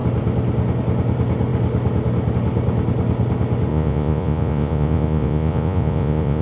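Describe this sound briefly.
Montgomery Ward Signature 2000 top-load washer in a spin with a load of shirts: the motor runs with a steady hum.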